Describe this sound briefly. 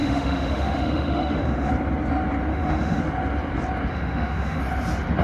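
Steady low rumble of a distant, approaching JR Hokkaido KiHa 40 diesel railcar, with a faint steady hum over it.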